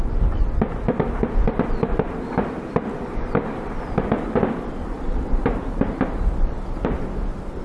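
Air-show pyrotechnics going off in an irregular string of sharp cracks and bangs, about two or three a second at times, over a low rumble.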